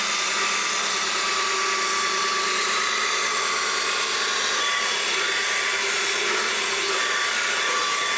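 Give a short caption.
Handheld belt sander running continuously while it sands a wooden boat stem, rough-shaping the bevel so the planking strips will lie flat.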